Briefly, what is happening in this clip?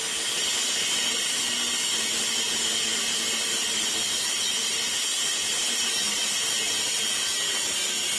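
Angle grinder with a cut-off disc spinning up and cutting through a seized bolt in a car's rear lower control arm: a loud, steady, high grinding.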